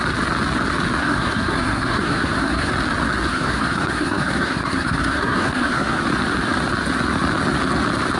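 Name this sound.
rain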